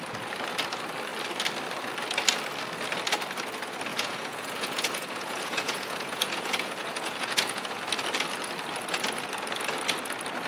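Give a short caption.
Roof tile factory machinery running with a steady mechanical clatter, full of irregular clicks and a few louder knocks.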